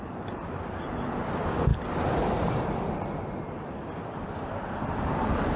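Road traffic: passing vehicles give a broad rushing noise that swells and fades twice. A single sharp click comes just before the first swell peaks.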